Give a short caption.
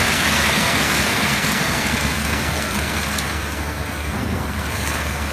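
Haitian XL200 rollover car wash machine washing a car.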